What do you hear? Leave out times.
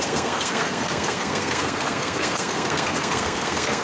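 Steady rain falling, an even hiss with many scattered sharp drop ticks.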